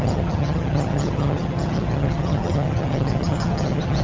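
Wind rumbling on the microphone, with many short high-pitched chirps scattered through it.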